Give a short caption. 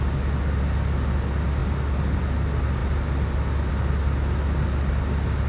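Steady low rumble and hum with a faint hiss above it.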